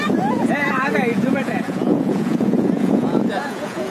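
Men talking outdoors over a rush of noise from flowing floodwater and wind on the microphone. The rush comes through most plainly in the middle, when the talk pauses.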